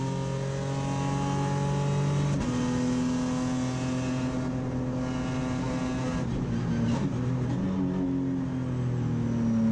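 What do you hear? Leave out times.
V6 race car engine heard from inside the cockpit, running hard at high revs.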